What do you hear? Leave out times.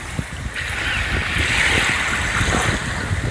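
Surf washing up onto a sandy beach.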